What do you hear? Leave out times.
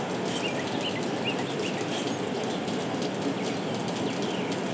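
Heavy rain falling as a steady, even hiss, with many short high-pitched ticks and notes scattered through it.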